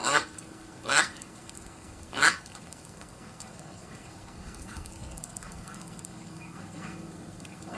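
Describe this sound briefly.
Domestic ducks quacking: about a dozen short, sharp quacks, often in twos and threes.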